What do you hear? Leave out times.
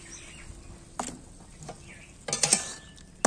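Curry simmering with a faint sizzle in a steel karahi.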